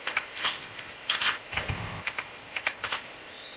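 Computer keyboard keys and mouse buttons clicking: a dozen or so quiet, light clicks at an irregular pace, including the Delete key pressed several times in a row.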